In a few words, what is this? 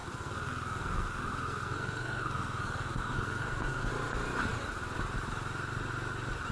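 motorcycle engine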